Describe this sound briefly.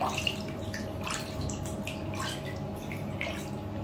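Water dripping and lightly splashing in a small plastic tub as a wet tamarin is bathed.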